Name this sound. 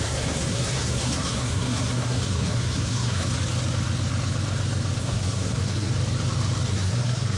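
freight train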